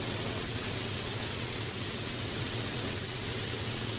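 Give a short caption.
Compressed-air spray gun hissing steadily as it sprays primer.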